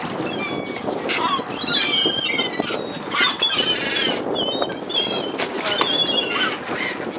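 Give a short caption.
Many gulls calling over and over in short, high cries, with sharp splashes and a steady low hum underneath.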